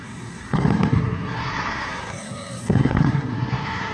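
Aerial fireworks shells bursting: a quick cluster of booms about a second in and another near three seconds, with crackling from the bursts between them.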